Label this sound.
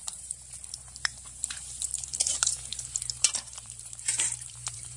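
frying oil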